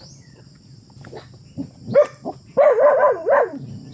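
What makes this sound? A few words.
insects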